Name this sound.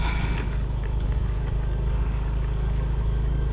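motorcycle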